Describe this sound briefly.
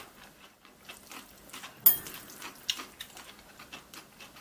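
Metal chopsticks mixing sauced noodles in bowls: irregular sharp clicks and clinks of the chopsticks against the bowls, with soft stirring noise between them.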